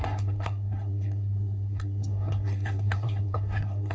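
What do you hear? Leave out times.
Small wet lip smacks and mouth clicks, scattered and irregular, as maple syrup is dabbed onto the lips with a fingertip and the lips are pressed together. Underneath runs a steady low hum.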